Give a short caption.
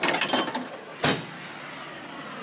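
A few sharp clicks and knocks.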